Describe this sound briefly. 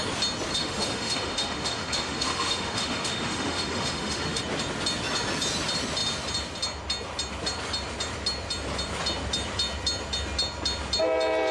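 Diesel freight locomotive's air horn sounding for a grade crossing: a long blast, a short one and a longer one, over the steady rumble and wheel clatter of freight trains passing. A crossing bell rings in the background.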